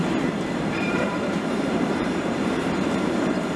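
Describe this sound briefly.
Jerusalem Light Rail Alstom Citadis trams passing close by on street-embedded track: a steady rumble of wheels on rail, with a couple of brief faint wheel squeals.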